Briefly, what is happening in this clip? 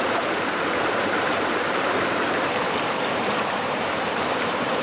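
Stream water rushing steadily over rocks in a small cascade, its tone shifting abruptly a few times.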